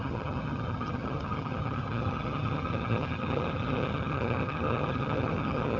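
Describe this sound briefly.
Model train running along the track: a steady rolling rumble and motor hum, with a few sharp clicks, picked up from a car in the train through an action camera's waterproof case.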